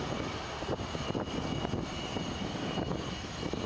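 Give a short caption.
Jet aircraft engines running loud on the runway: a heavy rush with a thin high whine that sinks slightly in pitch as the jet moves away.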